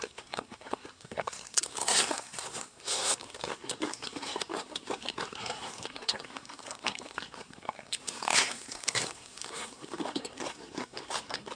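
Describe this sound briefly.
Crunching and chewing as a person eats a sesame-crusted pastry topped with a crisp round biscuit, with a few louder crunching bites standing out among steady crackly chewing.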